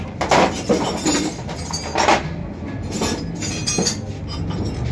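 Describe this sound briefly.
Metal clinks and clanks as hand tools and parts knock against a small rickshaw engine during assembly.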